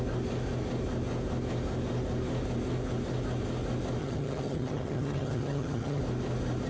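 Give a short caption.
TEM2UM diesel shunting locomotive's PD1M diesel engine running steadily during a post-repair load test. It makes a loud, even drone with a constant low hum, heard from inside the radiator and cooling-fan chamber.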